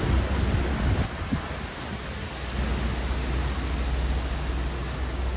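Strong wind from an approaching typhoon rushing past and buffeting the microphone, a steady noise with low rumbling gusts that rise and fall.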